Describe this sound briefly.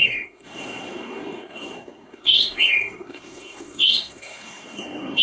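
Red-whiskered bulbul (jambul) calling: four short, loud phrases, each a higher note dropping to a lower one.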